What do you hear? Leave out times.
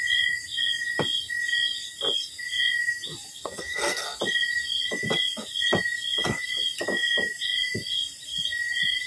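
Insects chirping: two callers at different pitches repeat short pulses in steady, even rhythms.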